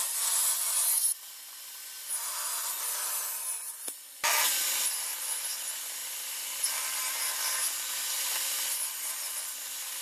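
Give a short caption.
Table saw running and cutting through wooden boards, heard in several short clips that change abruptly.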